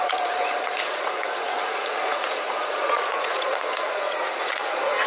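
Black EPDM rubber pond liner being tugged and shifted by hand, giving irregular sharp crackles and taps, over a steady hiss of water running into the liner. A faint held tone fades away about half a second in.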